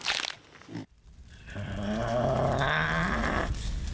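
A short, sharp crunch-like burst, then a long, low, strained growl from a voice that rises slightly over about two seconds.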